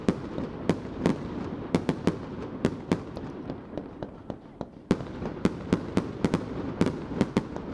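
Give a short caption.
Aerial firework shells bursting in rapid volleys.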